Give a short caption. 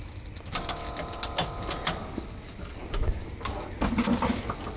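Vintage CRT television making an odd crackling noise.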